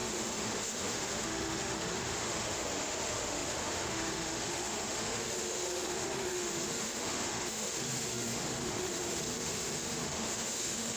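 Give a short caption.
LASKI F500H stump grinder's engine running under load while its toothed cutting wheel grinds into an ash stump, a steady dense grinding noise.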